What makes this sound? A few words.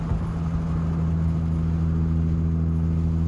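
car engine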